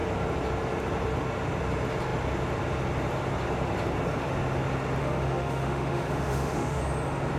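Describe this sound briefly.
KiHa 200 series diesel railcar running along the line, heard from the front of the train.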